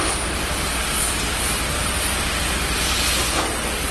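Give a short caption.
Hydraulic excavator running steadily while its arm tears at brick masonry, with irregular crunches, knocks and clatter of brick and rubble breaking and falling.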